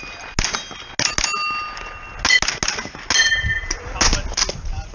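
Pistol-caliber carbine firing a string of about a dozen shots in singles and quick pairs, with many shots followed by the ringing clang of hit steel targets, each plate ringing at its own pitch.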